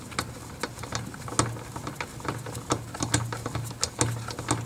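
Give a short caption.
Ratchet handle on a spark plug socket clicking in quick, steady runs as the spark plug is loosened counterclockwise.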